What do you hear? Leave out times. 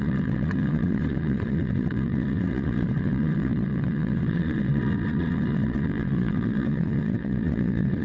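Adventure motorcycle's engine running steadily at a cruise, mixed with wind and road noise, heard from a camera mounted on the bike.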